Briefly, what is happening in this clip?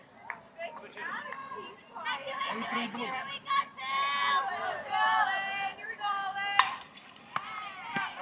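Players, coaches and spectators calling out and shouting at a fastpitch softball game.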